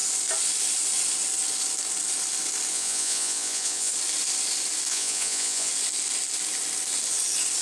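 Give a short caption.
Asparagus, carrots and mushrooms sizzling steadily in a stainless steel frying pan, with a few light knocks as a wooden spatula turns them.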